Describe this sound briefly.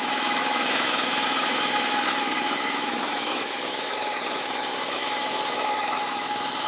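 Honda GX200 single-cylinder four-stroke petrol engine on a power weeder, running steadily while the machine pulls a ridger through the soil.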